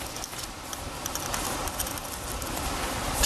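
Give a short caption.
Kitchen knife cutting and scraping as a flounder is filleted and skinned for sashimi on a stainless-steel tabletop: irregular scrapes and small clicks of the blade and fish against the metal.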